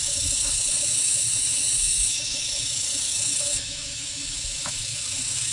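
A high-pitched insect chorus buzzing steadily, easing off about three and a half seconds in.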